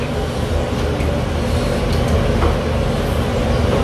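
Steady low rumble with a faint constant hum running under everything, with a few faint clicks and slurps as a bowl of noodles is eaten with chopsticks.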